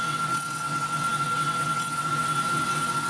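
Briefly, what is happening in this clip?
Benchtop scroll saw running while it cuts a small piece of wood: a low, steady hum.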